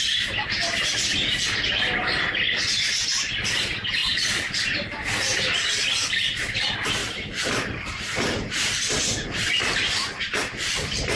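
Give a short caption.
Many small birds chirping continuously, a dense chorus of short, quick chirps.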